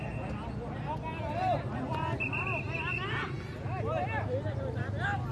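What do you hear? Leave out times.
Voices of a ngo longboat crew calling out as they make ready for a start, with a whistle blown in three short blasts and a steady low hum underneath.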